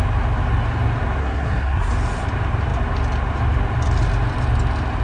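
Low steady rumble in the cabin of a Nissan Altima with the engine running and reverse selected. A single sharp click comes just after the start.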